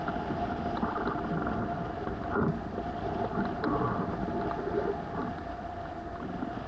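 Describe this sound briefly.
Airflow rushing past a hang glider in flight and buffeting the microphone, unsteady in choppy air, with a steady tone held throughout. A few sharp knocks stand out.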